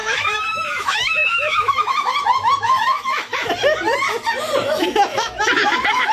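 A group of people laughing together, several voices overlapping without a break.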